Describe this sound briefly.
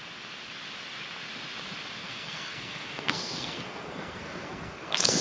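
Steady outdoor background hiss, like wind on the microphone.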